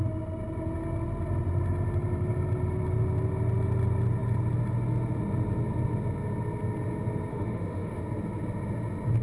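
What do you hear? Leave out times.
A car driving, its engine and road noise a steady low rumble, the engine note slowly rising and falling with the road.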